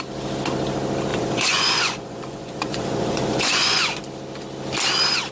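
Cordless impact wrench with a socket spinning out the oil pump bolts on a Mazda RX-8 rotary engine, in four short bursts each about half a second long, its motor whine rising and falling with each burst.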